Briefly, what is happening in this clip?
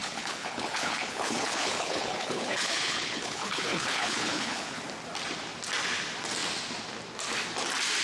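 Hockey play: skates scraping and swishing, with stick and puck clacks and dull thuds one after another throughout.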